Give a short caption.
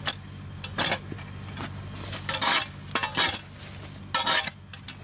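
A steel pitchfork scraping and scooping packed dirt and spilled grain off a concrete pad, in many short, sharp scrapes and clinks.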